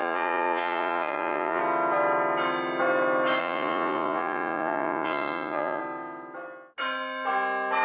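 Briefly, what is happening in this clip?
Bells ringing in a rapid, dense run of overlapping strikes.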